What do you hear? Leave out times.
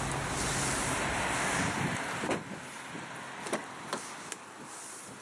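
A motor vehicle going past.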